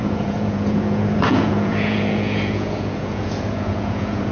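One sharp plastic-and-metal knock about one and a half seconds in as the dirt bike's seat comes free of the frame, with a faint rustle just after it, over a steady low hum.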